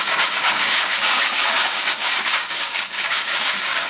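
A dishwasher tablet scrubbed rapidly back and forth over the greasy floor of an oven, making loud, continuous gritty rubbing strokes.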